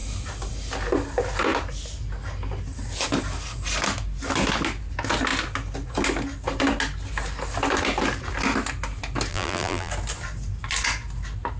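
Scattered plastic clicks, taps and scraping as a reverse osmosis membrane cartridge is handled and pushed into its housing.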